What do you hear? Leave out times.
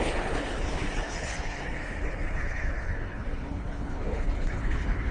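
Propeller-driven radio-control aerobatic model airplane flying overhead.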